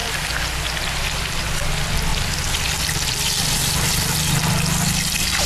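Besan shev frying in hot oil in a large iron kadhai: a steady sizzle.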